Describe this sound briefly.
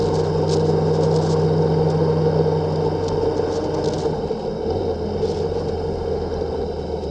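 Motorcycle engine running steadily while riding, with wind and road noise.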